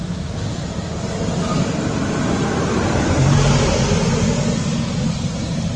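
A vehicle passing by: a steady low rumble, with its noise swelling to a peak about three and a half seconds in and then fading.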